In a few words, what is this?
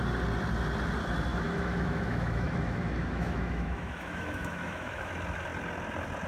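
truck engine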